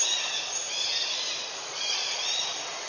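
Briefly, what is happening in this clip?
Jungle ambience: a steady high drone of insects.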